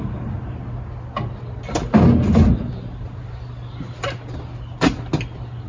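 Homemade wooden 2x4 outboard dolly knocking against the truck bed and thudding as it slides down to the driveway, with one heavy thump about two seconds in. Lighter knocks and clicks follow as the outboard motor is handled and lifted off.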